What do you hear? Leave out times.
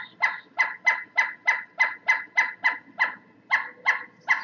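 Pileated woodpecker calling.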